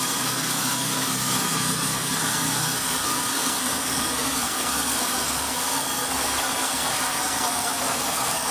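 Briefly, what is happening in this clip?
Band sawmill with a rail-mounted log carriage running steadily, its blade sawing lengthwise through a squared log.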